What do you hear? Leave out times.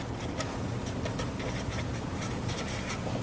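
Pen scratching on paper in many short, faint strokes as words are written by hand, over a steady low hum.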